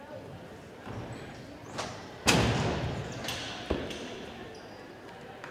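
A loud thud about two seconds in, echoing in a large hall: a gymnast landing his rings dismount on the landing mat. Fainter knocks come just before and a second or so after, over background chatter.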